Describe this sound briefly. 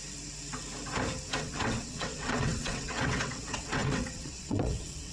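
Irregular clicks and light knocks, about a dozen.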